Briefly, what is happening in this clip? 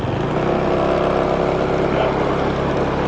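A small engine running steadily at low speed.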